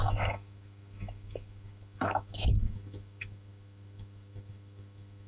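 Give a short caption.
Computer keyboard and mouse clicks during screen work.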